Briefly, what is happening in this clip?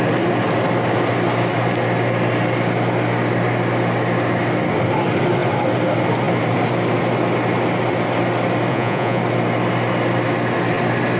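A car ferry's engines running with a steady low drone under an even rushing noise.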